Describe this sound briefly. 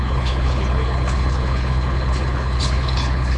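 Diesel engine of a railway track maintenance machine running steadily: a deep, even hum. A few faint clicks and knocks sound over it.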